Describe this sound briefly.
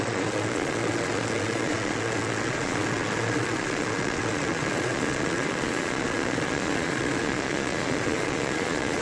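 High-speed needle looms running, weaving narrow tape, with a steady mechanical noise and hum.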